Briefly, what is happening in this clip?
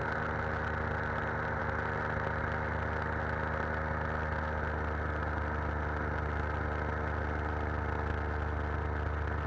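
Powered paraglider's (paramotor's) engine and propeller running steadily at a constant, unchanging pitch in flight.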